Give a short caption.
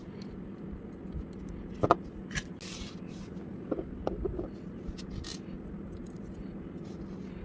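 Plastic Lego bricks clicking and scraping as they are pressed together and fitted by hand: irregular sharp clicks.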